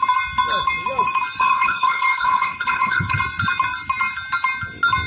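Many goat bells clanking and ringing in an uneven clatter as a herd of goats walks past.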